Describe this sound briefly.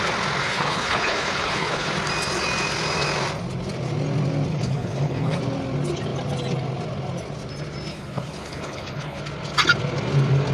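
Bus engine running, heard from inside the passenger cabin as a steady low hum.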